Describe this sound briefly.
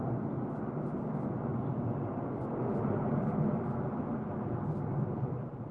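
Jet engine noise from a Boeing 787-8 airliner rolling along the runway.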